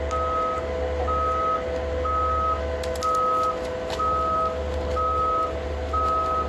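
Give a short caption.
Loaded forestry forwarder on bogie tracks backing up.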